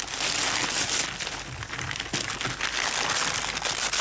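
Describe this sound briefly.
Paper gift wrapping crinkling and rustling as presents are unwrapped and handled, in dense irregular bursts.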